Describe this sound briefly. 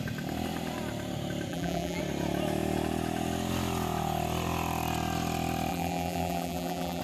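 Small youth Kawasaki ATV engine running as it is ridden.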